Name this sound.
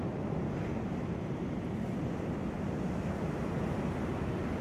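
ocean waves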